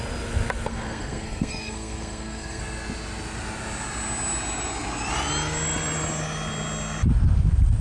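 Electric motor and propeller of an RC model biplane giving a steady whine. It grows louder and shifts in pitch as the plane flies close by, about three and a half to five and a half seconds in. Near the end, wind buffets the microphone with a low rumble.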